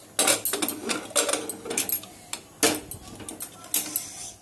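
Aluminium pressure cooker lid being fitted onto the pot and its handle swung shut and locked: a string of metal clicks, knocks and scrapes, about half a dozen of them, irregularly spaced.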